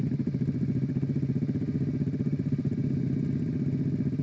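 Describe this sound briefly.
Kawasaki Z125 Pro single-cylinder engines on its stock exhaust and on an iStunt exhaust with and without the silencer, started up one after another and layered on top of each other.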